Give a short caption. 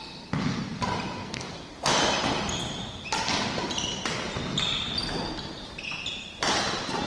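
Badminton rally in a reverberant sports hall: a string of sharp racket strikes on the shuttlecock, each ringing in the hall, with short high squeaks of court shoes on the floor between them.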